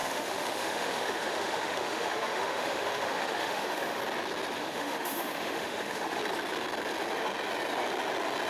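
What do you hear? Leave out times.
Freight train passing close by: tank cars and covered hoppers roll over the rails with a loud, steady wheel-on-rail noise that holds at one level throughout.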